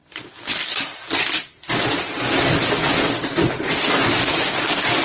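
Plastic food packaging crinkling and rustling as it is handled, in short bursts and then steadily. It begins with a split second of dead silence.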